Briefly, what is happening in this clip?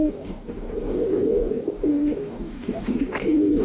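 A flock of Azerbaijani flying pigeons cooing continuously.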